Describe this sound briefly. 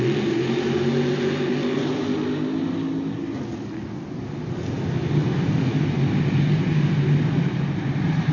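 A field of dirt modified race cars running on a dirt oval, a loud blend of engines whose pitch rises and falls over and over as the cars lap.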